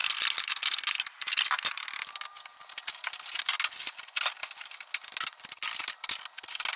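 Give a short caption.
Roller spreading roll-on truck bed liner across a truck cab floor, an irregular crackling made of many small clicks.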